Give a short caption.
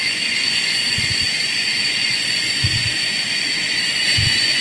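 A steady chorus of forest insects, a constant high-pitched whine over a hiss. It is broken by a few soft low thumps.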